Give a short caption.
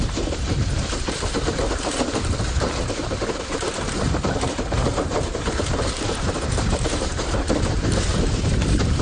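Rental city bicycle rattling over a bumpy dirt track, its wire front basket and frame clattering continuously over a low rumble. The rider calls the ride noisy.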